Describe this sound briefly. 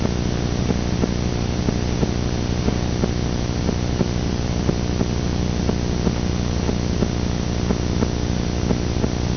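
Steady electrical hum and buzz with a hiss over it, dotted with frequent small clicks: the playback noise of a blank, unrecorded stretch of videotape.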